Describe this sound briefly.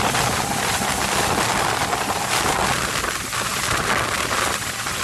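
Open-deck tour boat running at speed: a steady low engine drone under the rushing hiss of spray thrown off the hull, which swells and eases, with wind buffeting the microphone.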